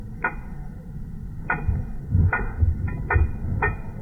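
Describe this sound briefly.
Spinning reel clicking as a carp pulls line off it on a run.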